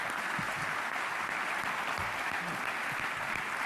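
Audience applause, with one loud clap standing out in a steady beat of about three a second from about a second in.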